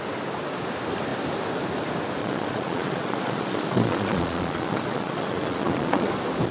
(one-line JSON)
{"title": "Savanna Army Depot + Wildlife Refuge - Wind in trees on bluff overlooking the Mississippi River at the former Savanna Army Depot", "date": "2013-03-13 13:15:00", "description": "Recorded at the Black Oak Dune Overlook at the Savanna Army Depot (former) which is being slowly converted into a wildlife refuge. A large, unknown number of unexploded ordnance (artillery shells and grenades mostly from WWI) remain buried in the ground here. Last bits of ice flowed down river, the sound of water lapping at the frozen shore can be heard beneath the gusts and noisy pines.", "latitude": "42.19", "longitude": "-90.30", "altitude": "193", "timezone": "America/Chicago"}